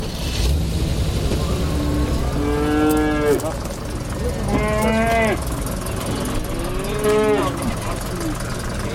Artashat, Armenia - Cattle Market near Artashat, Armenia
Leaving Artashat, the regional administrative capital, behind, we come to an improvised cattle market alongside the road. Sheep, cows, dogs and men standing in the grass and the mud, making deals. We strike up a conversation with one of the men and, as always happens in the Caucasus, he invites us to visit him if we are ever in his town.
Արարատի մարզ, Armenia, 14 February 2016, ~09:00